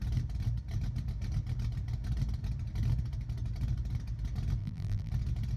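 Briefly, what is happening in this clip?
1969 Ford Mustang Mach 1's 351 Windsor V8, stroked to 408 cubic inches, idling steadily through a 3-inch stainless-steel Magnaflow exhaust, heard at the twin tailpipes. The note stays low and even, with no revving.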